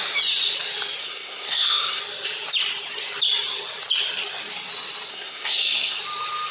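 Wild birds calling: a string of high whistled notes, with three sharply falling whistles in quick succession around the middle.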